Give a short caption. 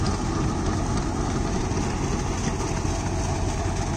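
John Deere 5075E tractor's 2.9-litre common-rail diesel engine running steadily under PTO load, with the PTO-driven Shaktiman Tusker rotary tiller churning soil and chopping banana stalks.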